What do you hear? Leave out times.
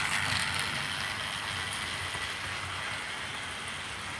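Tri-ang 00 gauge model trains running on the track: a steady whirr from the locomotive's electric motor with the rattle of the coaches' wheels on the rails.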